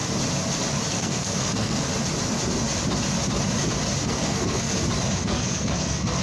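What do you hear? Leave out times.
Automatic through-hole component insertion machine running: a steady mechanical clatter of its insertion heads and board conveyor.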